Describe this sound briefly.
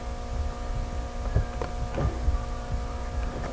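Room tone.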